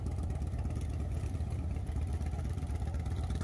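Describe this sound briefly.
Harley-Davidson V-twin motorcycles riding slowly past, one after another, their exhaust a loud, steady, deep rumble.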